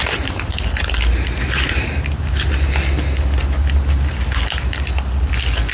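Scattered small clicks and handling noise from a pair of hydraulic hose quick-disconnect couplers being worked by hand. They will not pull apart because the sleeve's notch is not lined up over the detent ball. A low steady hum runs underneath.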